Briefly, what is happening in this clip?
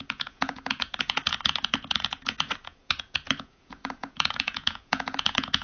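Typing on a FEKER68 mechanical keyboard fitted with lubed Huano Iceblue switches, a Holy Panda-style tactile switch, in Gateron housings: a dense run of keystrokes.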